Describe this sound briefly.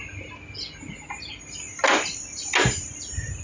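Sharp plastic-and-metal clicks from handling the replacement circuit board and the opened air conditioner's panels.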